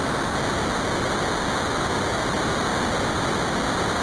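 A steady, even hiss of noise, like static or rushing water, with no rhythm or change.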